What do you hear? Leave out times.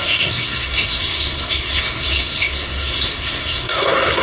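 A metal serving spoon scattering small pieces of cooked meat over flatbread in a bowl.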